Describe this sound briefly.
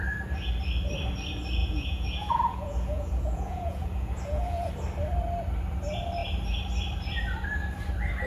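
Several birds calling.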